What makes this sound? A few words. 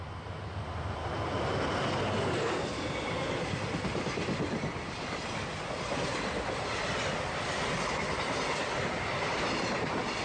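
freight train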